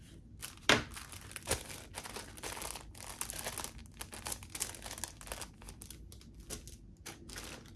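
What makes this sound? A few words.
plastic packaging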